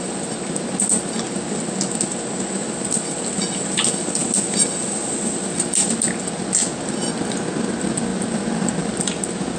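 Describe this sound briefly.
Blue crab shell being cracked and picked apart by hand: scattered sharp clicks and snaps, about eight of them.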